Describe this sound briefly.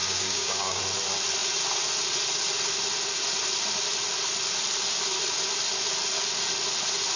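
Water running from a two-handle bathroom faucet with hot and cold each opened a quarter turn, a steady rush into the sink basin.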